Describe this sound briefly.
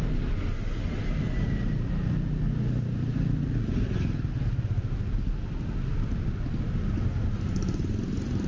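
City street traffic: a steady, loud rumble of car and motorcycle engines.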